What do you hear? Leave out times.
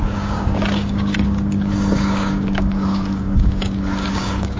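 Scattered knocks and clatter of a landing net being handled against a plastic fishing kayak while a chain pickerel is netted.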